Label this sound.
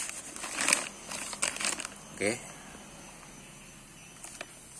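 plastic bag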